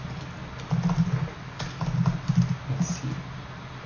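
Typing on a computer keyboard: an irregular run of key taps as a terminal command is entered.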